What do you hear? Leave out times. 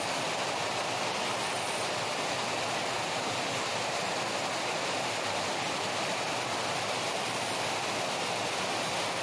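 Steady rushing noise of water, even in level throughout, with a faint high-pitched sound coming and going above it.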